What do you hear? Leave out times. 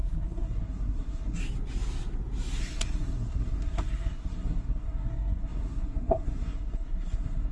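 Steady low hum of the 2021 Ford Bronco idling with the heat on, heard inside the cabin. Short soft swishes come and go over it as the touchscreen is rubbed clean with an alcohol swab.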